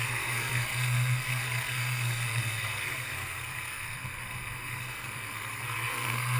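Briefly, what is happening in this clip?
Car engine revving up and falling back again and again as the car accelerates and slows between cones on an autocross course.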